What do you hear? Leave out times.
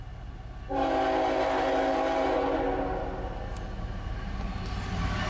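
Norfolk Southern diesel locomotive's air horn sounding a chord of several tones.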